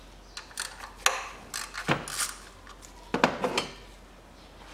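Metallic clicks and clinks of a socket ratchet working on the ignition-coil bolts: a series of separate sharp clicks over about the first four seconds, quieter near the end.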